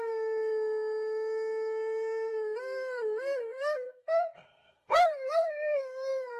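Airedale terrier howling, played in slow motion: one long held note that turns into a wavering howl rising and falling about three times a second. The howl breaks off for about a second in the middle, then starts again loudly and keeps wavering.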